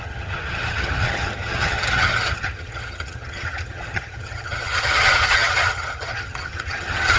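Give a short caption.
Skis hissing and scraping over snow with wind rushing over a head-mounted action camera.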